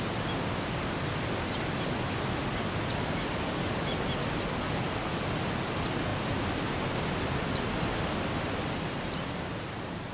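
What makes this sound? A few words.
waterfall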